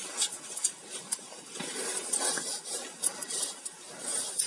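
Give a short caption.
PVC electrical tape being pulled off the roll and wound tightly around spliced wires: a faint crackling rustle with scattered sharp clicks, a few of them louder.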